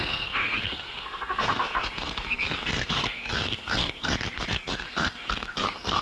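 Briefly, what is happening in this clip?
Two people noisily biting and chewing a rose.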